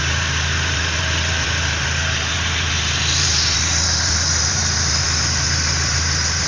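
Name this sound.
refrigerant hiss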